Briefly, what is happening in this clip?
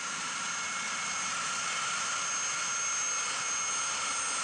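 Pilatus PC-24's twin Williams FJ44-4A turbofan engines running on the ground: a steady jet roar with high-pitched whines on top.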